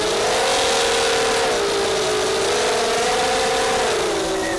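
The four brushless motors and propellers of an FPV racing quadcopter (Lumenier 2206 2000 kv motors with HQProp 5x4.5 bullnose props on 4S), heard loud and close from the craft's own camera. The whine rises and falls with throttle and drops lower near the end.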